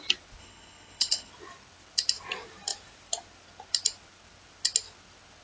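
Computer mouse button clicks, sharp and mostly in quick pairs, about one a second, as planes are picked one after another in CAD software. Near the end there are two brief faint high tones.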